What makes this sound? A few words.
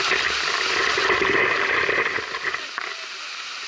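waterfall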